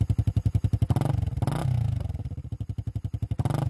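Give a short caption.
Suzuki Raider R150 Fi's single-cylinder four-stroke engine running through a VMAX exhaust pipe, revved up and down again and again between stretches of steadier running.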